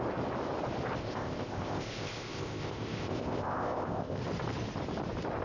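Wind buffeting the microphone over the rumble of a TOGO stand-up roller coaster train running along its steel track, rising and falling in two swells.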